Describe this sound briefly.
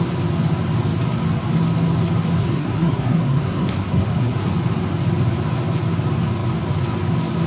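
Potato fries deep-frying in a fryer basket.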